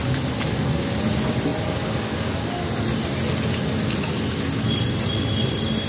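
Crickets trilling steadily and high over a continuous low rumbling noise, which comes with a lit wood-fired clay stove.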